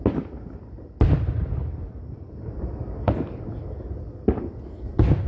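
Aerial fireworks shells bursting, five sharp booms in about five seconds, some trailing off in a low rumble.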